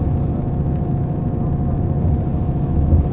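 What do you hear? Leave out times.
Road and engine noise heard from inside a moving vehicle on a highway.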